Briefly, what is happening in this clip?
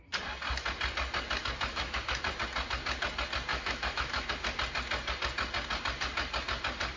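A Nissan SR-series inline-four is turned over on its starter motor with the ignition disabled, so it cranks without firing.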